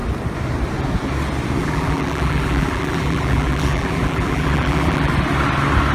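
Air circulator fan running: a steady rush of air over a low hum. Near the end its airflow starts buffeting the microphone in gusty low rumbles.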